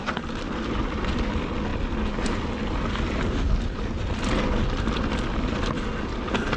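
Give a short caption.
Mountain bike rolling fast over a dry dirt and rocky trail: tyres crunching on dirt and loose stones, with frequent small clicks and rattles from the stones and the bike, under a steady rush of wind noise on the handlebar-mounted camera's microphone.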